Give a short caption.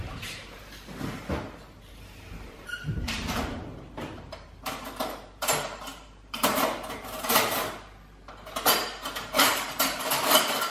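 Kitchen cutlery drawer pulled open and metal cutlery rattling and clinking in its tray as utensils are rummaged through and picked out.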